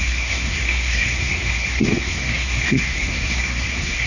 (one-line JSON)
{"title": "River Vltava and traffic, U Ledáren, Praha, Czechia - Underwater recording at the same spot and time", "date": "2022-05-14 15:04:00", "description": "In contrast to the above water recording it is possible to hear the passing canoeist's paddle strokes and the small waves created by the movement.", "latitude": "50.03", "longitude": "14.40", "altitude": "189", "timezone": "Europe/Prague"}